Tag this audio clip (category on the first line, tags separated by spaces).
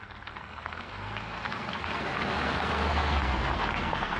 Sound effects > Vehicles
car combustionengine driving